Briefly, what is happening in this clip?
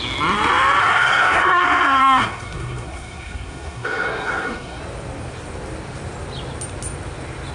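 Belted Galloway cattle mooing.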